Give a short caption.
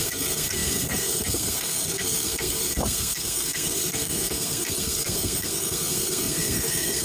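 Flintknapping: a round hammerstone striking and rubbing along the edge of a thin stone flake, giving a run of sharp, irregular clicks over a steady hiss.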